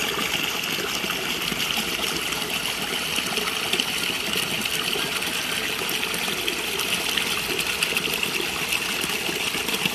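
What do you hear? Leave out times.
Water trickling steadily as it runs through a gap in a mud bank into a shallow earthen irrigation ditch.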